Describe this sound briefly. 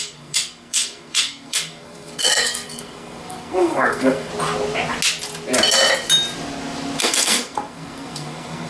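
Ice dropped into a metal cocktail shaker tin, a run of sharp clinks.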